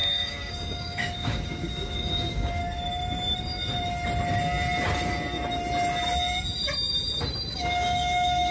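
Freight train of tank cars rolling past, wheels rumbling on the rails with occasional clicks at the rail joints. A sustained high-pitched wheel squeal runs through it and drops out briefly near the end.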